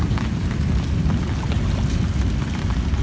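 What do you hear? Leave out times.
Heavy rain pouring onto corrugated metal roof sheets.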